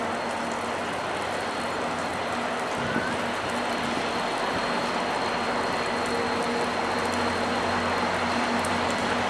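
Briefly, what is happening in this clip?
EMD F40PH-2 diesel locomotive hauling a passenger train slowly out of the station.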